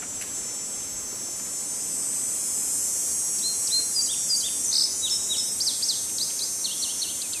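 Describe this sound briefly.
Steady high-pitched insect chorus.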